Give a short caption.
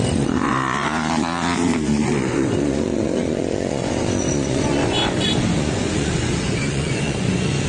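A group of motorcycles riding past, their engines revving up and down in pitch again and again as each bike goes by.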